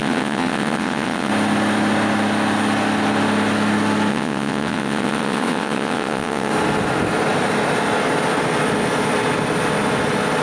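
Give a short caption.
A 1986 Champion 740 motor grader's six-cylinder Cummins diesel engine running steadily.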